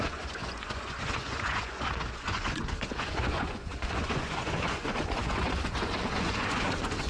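Mountain bike ridden over a rough trail: a dense, irregular run of clicks and rattles over a steady low rumble.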